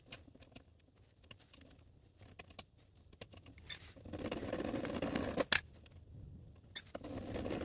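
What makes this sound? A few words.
drill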